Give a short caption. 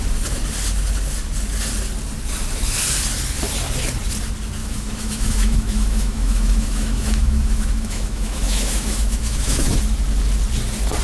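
Rustling of a printed fabric flag as it is handled, folded and laid on a wooden tabletop.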